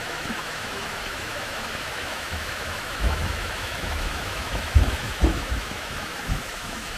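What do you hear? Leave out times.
A steady hiss like running water or rain.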